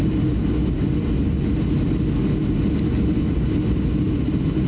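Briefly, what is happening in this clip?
Inside the cabin of a Boeing 737-700 on its descent to land: the CFM56-7B jet engines and the airflow make a steady, loud low rumble, with a faint constant hum over it.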